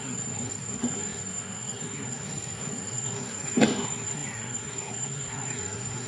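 Insects droning in one steady, high, unbroken tone, with faint scattered bird chirps. A single short knock a little under four seconds in is the loudest sound.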